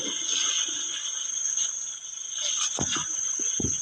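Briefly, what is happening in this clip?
Steady high-pitched insect chorus.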